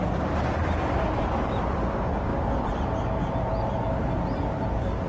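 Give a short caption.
Steady low drone of a passing cargo ship's diesel engine, swelling a little as the superstructure and funnel come by. Many birds chirp over it throughout.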